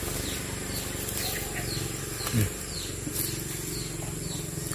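A bird chirping over and over, short high falling chirps about two a second, over a steady low hum. A brief low sound about halfway through is the loudest thing.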